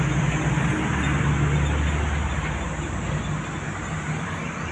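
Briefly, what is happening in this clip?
Road traffic noise over a steady hiss.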